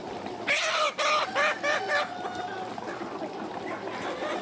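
A large flock of chickens clucking and calling together. Just under a second in, one bird gives a loud call in several pulses lasting about a second and a half.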